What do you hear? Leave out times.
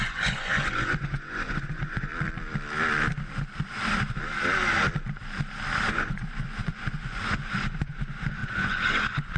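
Motocross bike engine revving hard and falling back again and again as the rider accelerates, shifts and brakes through the track's turns, with wind and bump noise buffeting the helmet-mounted camera.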